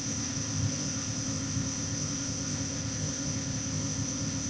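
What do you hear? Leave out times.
Electric drill running at a steady speed, spinning a snowmobile water pump shaft against fine emery cloth to sand out a groove worn by a seal.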